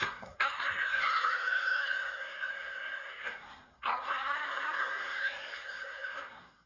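A dog howling in three long, steady-pitched cries, each held for a few seconds with a short break between them; it sounds like a cry.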